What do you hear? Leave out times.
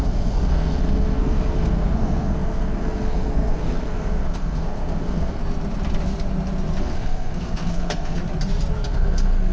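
Autosan M12LF CNG city bus engine heard from the driver's cab.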